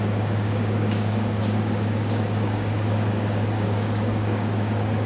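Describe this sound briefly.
Steady low machine hum, a deep drone with a fainter tone an octave above it over a constant rushing noise, typical of a fan or compressor running. A few faint high ticks sound now and then.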